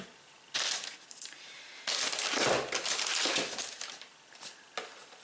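Cardboard packaging and paper rustling and crinkling as a small product box is handled, in a few bursts, the longest about two seconds in.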